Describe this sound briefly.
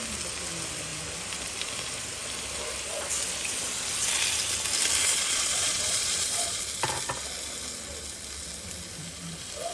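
Chicken pieces sizzling as they sauté with ginger and onion in a pot.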